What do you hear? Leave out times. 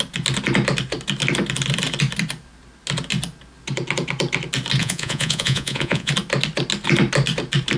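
Mechanical keyboard with stock Cherry MX Brown tactile switches in an aluminium plate, with GMK keycaps and lubed stabilizers, being typed on.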